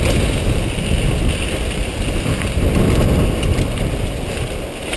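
Wind buffeting the microphone over the rumble of a mountain bike's tyres rolling fast across dry dirt and rocks, with a few sharp rattles from the bike.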